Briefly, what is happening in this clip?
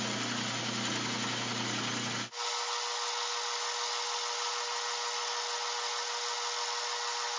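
Sears Craftsman Atlas 12-inch lathe running, turning a cast aluminum billet: a steady machine hum with a hiss of cutting.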